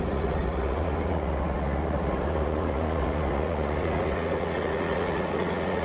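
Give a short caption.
Thai railway diesel locomotive 4120, an Alsthom AHK-class engine that the railfan takes for a Caterpillar-engined unit, pulls its train out with a steady low engine drone.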